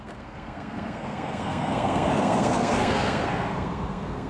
Soundscapes > Urban
Car driving by recorded in an urban area.
car, traffic, vehicle